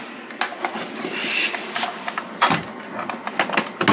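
Irregular light clicks and taps of the recording camera being handled while it is carried, with a couple of louder knocks near the end.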